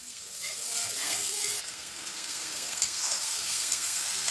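Masala sizzling as it fries in a hot pan, with a steady hiss that gets louder about half a second in.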